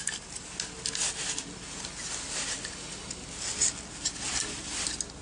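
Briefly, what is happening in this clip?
Small, sharp metal clicks and light scraping from a trigger pivot pin and spring being worked into a Ruger 22/45's polymer grip frame, over a low steady hum.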